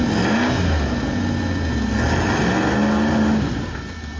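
Rock-crawling buggy's engine revving in bursts, its pitch rising and falling several times and easing off near the end.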